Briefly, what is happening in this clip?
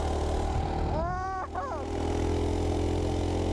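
Coleman mini bike's small single-cylinder four-stroke engine running steadily at speed under heavy wind rush.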